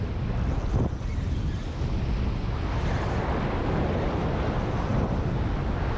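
Sea waves washing against a rocky shore, with wind buffeting the microphone: a steady rushing noise.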